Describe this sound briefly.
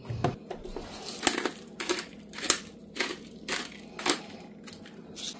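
A large flour tortilla being pressed and folded into a nonstick frying pan.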